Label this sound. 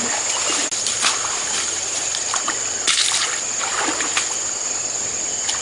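water splashing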